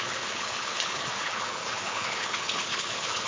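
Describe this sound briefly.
Tomato paste sizzling in hot mustard oil with frying onion-garlic paste in a kadai: a steady hiss with fine crackling.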